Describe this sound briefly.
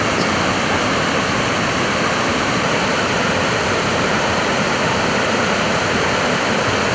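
The Neretva river rushing steadily, an even, unbroken hiss of flowing water.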